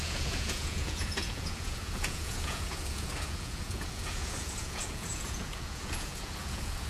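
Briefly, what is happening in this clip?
Freight train's tank cars and covered hopper cars rolling past close by: a steady low rumble of steel wheels on rail, with a few light clicks.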